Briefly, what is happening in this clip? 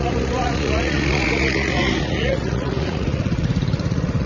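Street traffic.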